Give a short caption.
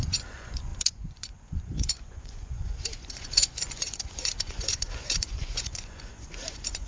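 Rapid, irregular light metallic clicks and clinks, typical of a tree climber's hardware being handled, over a low rumble.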